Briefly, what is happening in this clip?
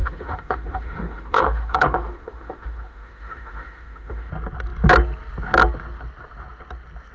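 Shallow sea water splashing and sloshing around a wader's legs and gear, with irregular sharp knocks and clicks of equipment, several of them loud.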